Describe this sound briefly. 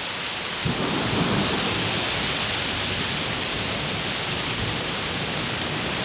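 Steady rain hissing in leafy trees.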